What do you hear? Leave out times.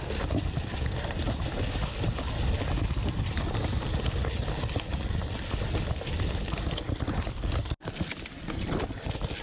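Mountain bike riding over a dirt and leaf-litter trail: a continuous clatter of knocks and rattles as the bike bounces over the ground, over a heavy low rumble.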